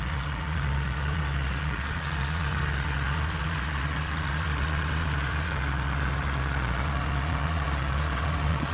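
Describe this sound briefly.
Tractor engine running steadily at an even pitch as the tractor drives a sickle bar mower across a field, growing gradually louder as it comes closer.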